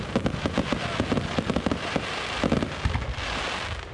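Aerial fireworks going off: a rapid run of sharp pops and bangs, then, from about one and a half seconds in, a dense crackling hiss as the shells burst.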